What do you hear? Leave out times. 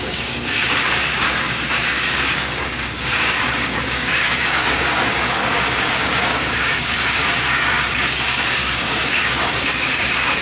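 Hard-surface cleaning wand working a tile floor, with a steady hiss of pressurised water spray and vacuum suction. It dips briefly a few times.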